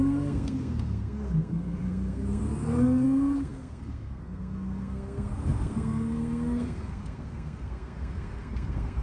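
Cabin sound of a 2001 Audi S4's built 2.7-litre twin-turbo V6, converted to one big turbo, pulling under acceleration. The engine note rises, dips about half a second in, then climbs again. About three and a half seconds in it falls quieter and runs steadily at cruise.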